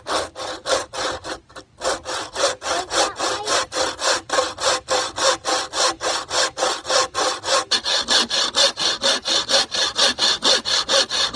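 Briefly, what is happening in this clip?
Handmade buck saw.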